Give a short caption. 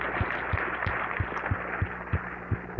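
Audience applauding lightly: scattered, uneven hand claps over a hiss of many hands.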